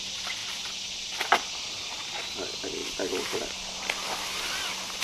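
Steady chorus of summer insects in the woods, with scattered faint rustles and two sharp knocks, one about one and a half seconds in and a louder one near the end.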